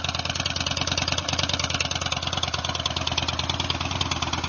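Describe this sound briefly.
A 2014 Harley-Davidson Heritage Softail Classic's 103-cubic-inch fuel-injected Twin Cam V-twin.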